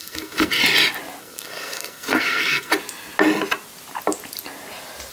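A plastic bag of sliced boiled pig ear being handled by hand: a rustle about half a second in, then a few scattered sharp clicks and crackles.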